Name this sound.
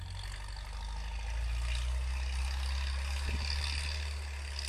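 off-road vehicle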